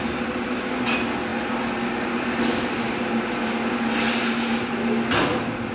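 A steady machine hum, with several short bursts of hiss over it.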